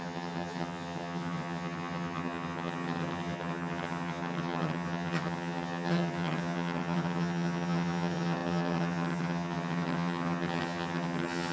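Steady road noise inside a moving car: an even rumble of tyres and engine.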